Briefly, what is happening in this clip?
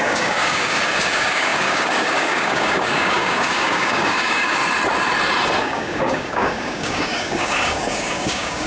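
Steam locomotive running past at close range with a steady rush of noise and steam hiss.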